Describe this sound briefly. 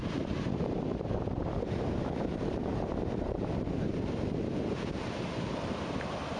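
Large ocean waves breaking close to shore and whitewater rushing up the sand.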